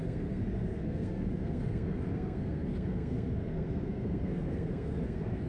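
Steady low rumble of a moving regional passenger train heard from inside the coach, with no distinct clicks or other events.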